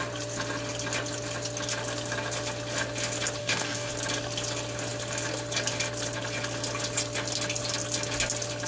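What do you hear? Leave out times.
Panasonic WC09H3E3 air-to-water heat pump outdoor unit in its de-icing (defrost) cycle.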